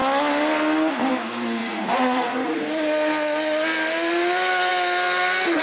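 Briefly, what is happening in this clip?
Racing car engine revving hard through a cone slalom, its pitch climbing and dropping back over and over as the car accelerates and slows between the cones.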